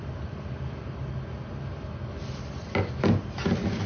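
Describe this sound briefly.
A few knocks and clacks of hard objects being handled and set down on a surface.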